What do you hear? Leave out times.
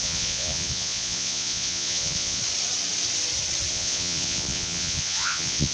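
Steady hiss of water jets spraying and splashing, with low rumbling gusts of wind on the microphone.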